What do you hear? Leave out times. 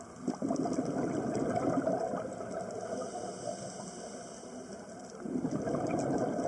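Scuba regulator breathing, recorded underwater through a camera housing.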